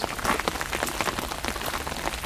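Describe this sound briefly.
Rain falling on an umbrella: a dense, steady patter of drops.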